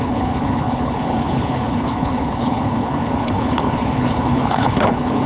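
Steady hum of a running motor, with a couple of short clicks near the end.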